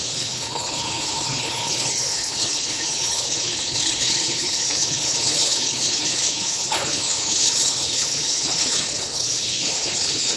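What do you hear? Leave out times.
Steady running noise of a commercial flatbread conveyor oven and its extractor hood, with a faint whine that comes and goes.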